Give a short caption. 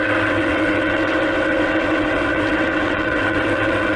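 A steady one-note drone.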